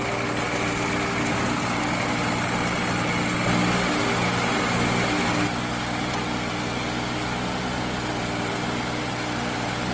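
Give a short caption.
Eurocomach ES 250 mini excavator's diesel engine running steadily while the boom and bucket are worked.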